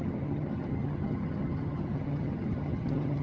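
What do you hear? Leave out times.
Steady in-flight cabin drone of a Boeing 737-900ER heard from a window seat beside its CFM56-7B engine: a constant low rumble with a strong steady hum and a faint high whine over it.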